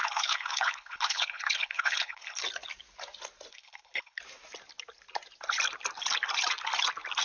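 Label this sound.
dog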